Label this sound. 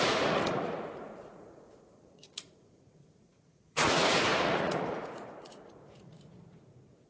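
rifle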